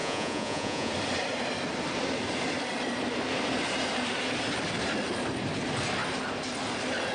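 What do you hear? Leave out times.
A CSX freight train passing close.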